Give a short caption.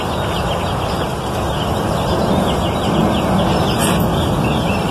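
Small birds chirping in short, quick trills over a steady low background rumble.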